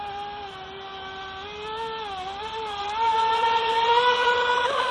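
Feilun FT011 RC speedboat's brushless electric motor whining at speed in the distance on a 4S LiPo. The pitch wavers, climbs and grows louder in the second half, then drops and fades just before the end.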